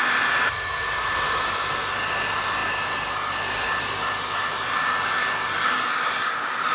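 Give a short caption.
Hair dryer running steadily: an even rush of blown air, strongest in the upper middle.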